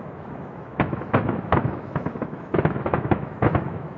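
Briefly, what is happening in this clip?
Aerial fireworks display going off without a break: deep booms overlaid with rapid sharp cracks and crackle.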